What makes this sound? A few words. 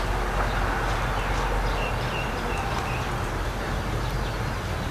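birds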